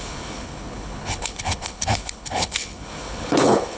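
Scissors snipping: a quick series of about eight sharp snips, followed near the end by a short, louder whoosh.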